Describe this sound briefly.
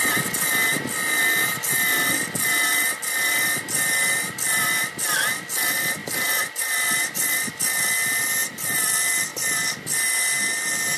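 Wood lathe running with a steady high whine while a hand-held gouge cuts into the spinning wood blank in repeated scraping strokes.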